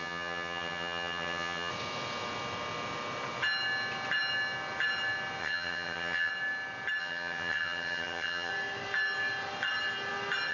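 Steady hiss and whine from a Bombardier ALP-46A electric locomotive standing by. From about three seconds in, a bell rings steadily, about one and a half strokes a second, as the locomotive starts to pull away.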